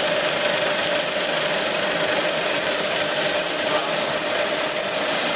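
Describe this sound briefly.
Running 35 mm film projector and its lamphouse cooling in a projection booth: a loud, steady mechanical whir with one steady tone through it.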